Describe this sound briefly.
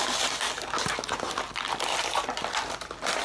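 Toy packaging, a cardboard box and clear plastic insert, being torn open and crinkled by hand to get the figure out: long spells of irregular crackling and tearing.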